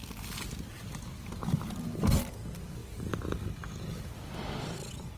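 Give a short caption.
Domestic tabby cat purring right against the microphone, a steady low rumble, with rustling of fur.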